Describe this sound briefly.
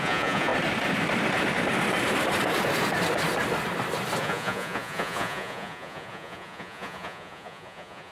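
Lancashire & Yorkshire Railway 0-6-0 saddle tank steam locomotive 51456 hauling a train of coaches past at close range, with steam hiss, exhaust beats and the rapid clickety-clack of wheels over the rail joints. The sound swells, dips briefly.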